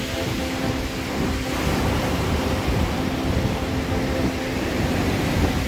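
Wind buffeting the microphone over the wash of surf breaking against the pier, with a faint steady hum underneath.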